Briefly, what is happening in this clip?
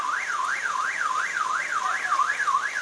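A car alarm sounding a steady warbling siren.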